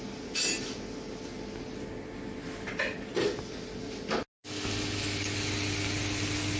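A few light clinks and knocks of dishes being handled, the loudest about half a second in, over a low steady hum. After a brief cut about four and a half seconds in, a steadier hum with a hiss takes over.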